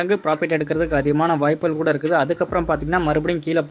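A voice talking without pause, with a faint steady high-pitched whine underneath.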